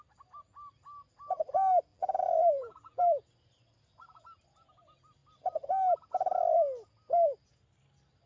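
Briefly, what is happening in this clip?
A spotted dove and a zebra dove calling together.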